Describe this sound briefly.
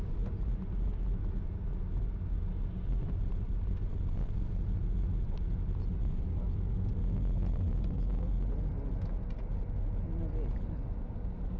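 Car interior noise while driving: a steady low rumble of engine and tyres heard inside the cabin.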